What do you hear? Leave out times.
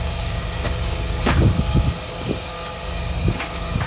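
Tow truck engine idling steadily, with a few knocks and clatters as burnt metal debris by the front wheel is handled.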